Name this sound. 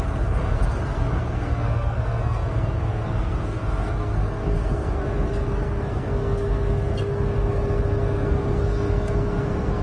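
truck engine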